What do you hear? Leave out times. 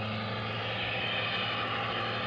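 Piston-engined propeller aircraft droning steadily, with the tone slowly sweeping up and down as the plane passes.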